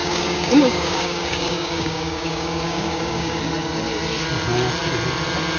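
Quadcopter drone hovering low overhead, its rotors giving a steady hum of several pitches.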